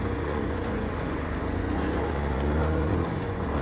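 Yamaha Fazer 250's single-cylinder four-stroke engine pulling under acceleration, its note climbing steadily, then changing abruptly near the end at a gear change. Road and wind noise lie underneath.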